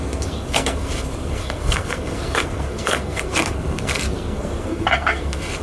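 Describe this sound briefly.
Kitchen knife cutting a watermelon on a metal tray.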